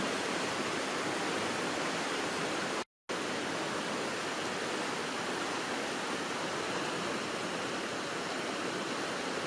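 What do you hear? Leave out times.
River water rushing over rocks in shallow rapids, a steady rush.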